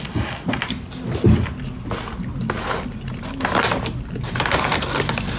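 A person chewing french fries close to the microphone, with mouth clicks and a few sharp crackles. There is a dull thump about one and a half seconds in.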